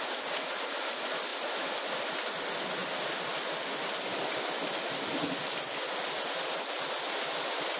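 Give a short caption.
Heavy rain pouring steadily onto flooded paving, a dense, even hiss of drops splashing into standing water.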